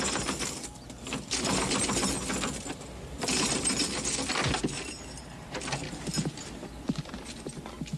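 A ring of keys jangling and scraping against a doorknob lock as a key is worked into it. There are three rattling bursts, followed by lighter clicks near the end.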